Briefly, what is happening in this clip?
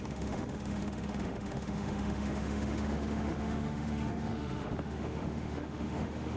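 Dune buggy engine running steadily at cruising speed, heard from the open cab with wind and road noise over it.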